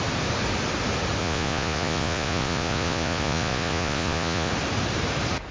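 Whitewater of a rocky mountain river rushing steadily over boulders. It cuts off sharply near the end.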